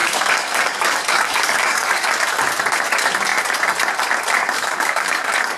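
A group of people seated around a meeting table applauding: dense, steady hand-clapping right after a speech ends.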